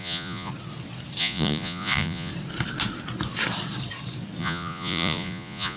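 A handful of faint clicks and light knocks from the metal parts of an open lawnmower roller gearbox being handled, its drive chain and sprockets, the sharpest a little over one and a half seconds in, over a low steady hum.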